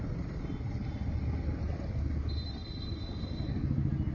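Steady outdoor street noise with a low traffic rumble, and a brief high tone about two and a half seconds in.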